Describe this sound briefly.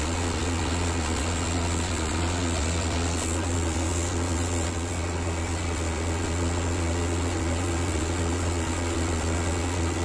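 Baker bandsaw sawmill running steadily, a constant low engine hum under an even hiss, its band blade sawing a Douglas fir log.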